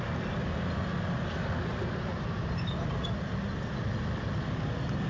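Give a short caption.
Tracked armoured vehicles, M113-type personnel carriers and a tank, driving past on dirt: a loud, steady heavy engine drone with track rumble.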